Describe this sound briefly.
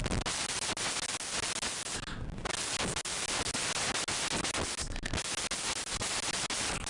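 Loud, dense crackling noise like heavy static, with a few brief drop-outs.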